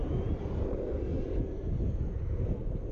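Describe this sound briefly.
Steady wind buffeting on an action camera's microphone, with rumble from rolling along the road.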